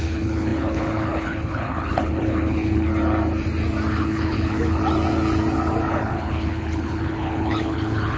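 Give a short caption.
A motor running steadily, a constant low hum that holds one pitch throughout.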